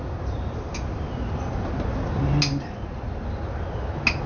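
Three sharp metallic clinks of a hand tool against metal fittings, about a second and a half apart, the middle one loudest, over a steady low background hum.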